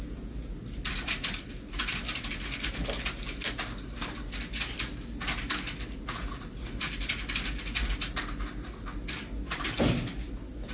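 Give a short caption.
Computer keyboard typing.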